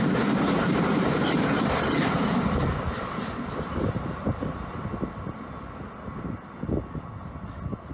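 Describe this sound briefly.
Freight train passing at speed, a long rake of empty car-carrier wagons with a steady rumble and wheels clattering over the rail joints.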